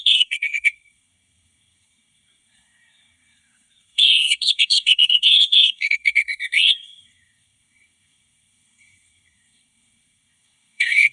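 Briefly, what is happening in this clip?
Orange-headed thrush singing.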